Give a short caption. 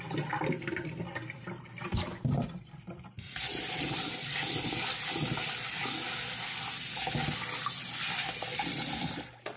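Kitchen tap running into a bowl of green mung beans in a stainless steel sink, with water sloshing as the beans are stirred and the rinse water poured off.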